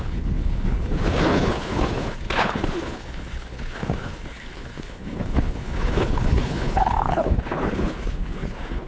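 Skis scraping and carving across the snow in a hiss that swells with each turn, with wind buffeting the microphone; a short squeal-like sound comes through near the end.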